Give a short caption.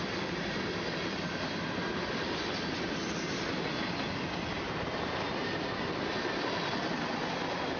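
Freight cars of a long mixed freight train rolling past at steady speed: hoppers, tank cars and boxcars, wheels clacking over the rail joints, with brief high wheel squeals several times.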